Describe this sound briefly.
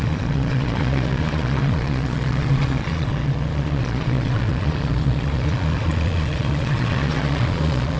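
A boat's motor running steadily.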